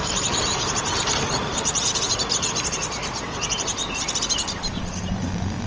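Great tit nestlings begging in the nest box: a rapid, high-pitched chorus of cheeps that fades out about five seconds in. A steady low hum then comes in near the end and is the loudest sound.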